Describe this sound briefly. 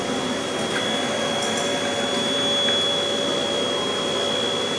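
Steady hum and hiss of operating-theatre equipment and air handling, with a thin continuous high whine and no changes in level.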